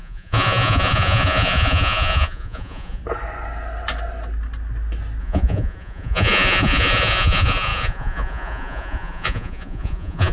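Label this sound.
cordless drill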